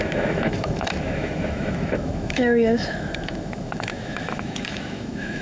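Irregular clicks and knocks from handling, heard inside a car, with one short hummed vocal sound about two and a half seconds in.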